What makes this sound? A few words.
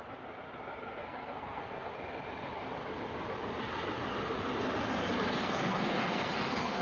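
steam locomotive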